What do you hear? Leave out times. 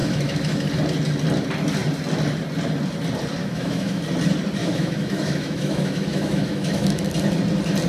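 Homemade magnet-driven flywheel engine prototype running: a small electric motor spinning a stack of steel flywheel discs and a crank, giving a steady mechanical hum with a fast rattle.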